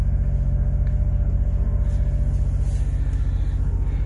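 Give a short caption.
Onboard marine generator of a Silverton 40 running steadily under load, carrying both of the boat's AC lines: a constant low hum with a fast, even engine pulse, heard from inside the cabin.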